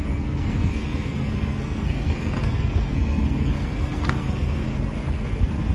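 Steady low rumble of wind blowing across the microphone, with a few faint clicks.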